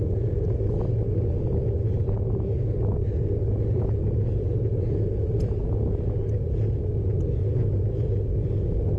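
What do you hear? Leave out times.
Steady low rumble of a road bike rolling over rough asphalt: tyre and road vibration carried into the handlebar-mounted camera, with light ticks from the road surface.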